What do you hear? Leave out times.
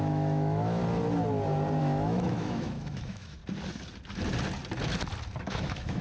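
Formula offroad buggy's engine running at full revs up a steep dirt hill.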